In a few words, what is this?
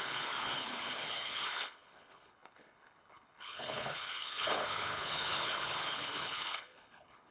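cordless drill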